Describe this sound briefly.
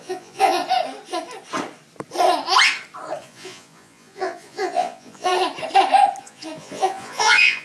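A baby laughing in short bursts of giggles.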